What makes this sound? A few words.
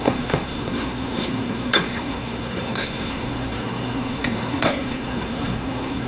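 cutlery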